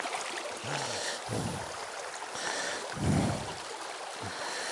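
Small mountain stream running steadily over rocks and riffles. A brief low sound rises above it about three seconds in.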